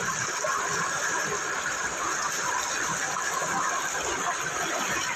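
Shallow river water flowing steadily over and around rocks.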